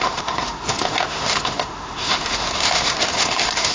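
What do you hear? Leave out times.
Origami paper rustling and crinkling as hands fold and press the creases of a layered paper model, with many small crackles and ticks.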